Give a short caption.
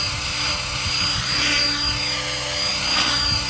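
Mikado Logo 500 3D electric RC helicopter flying low, its rotor and drive giving a steady high whine.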